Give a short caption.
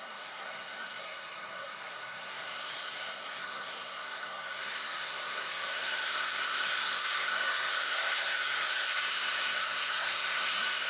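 Boeing 757-200 jet engines whining at taxi power as the airliner turns close by onto the runway.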